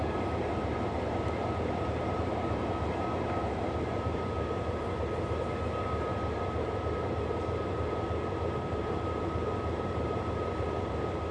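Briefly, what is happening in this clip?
Qube RL-class diesel-electric locomotives standing with engines running: a steady, loud engine hum with a steady high whine over it.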